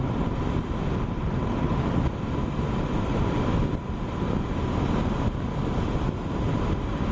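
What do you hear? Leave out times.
Wind rushing and buffeting over a helmet-mounted microphone at highway speed, over the running of a Yamaha Super Ténéré's parallel-twin engine and tyre noise.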